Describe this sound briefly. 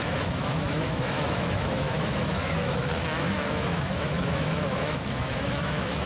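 A large pack of off-road racing motorcycles running together on sand, many engines revving at once in a continuous loud din. Their pitch keeps rising and falling as riders work the throttle up the dune.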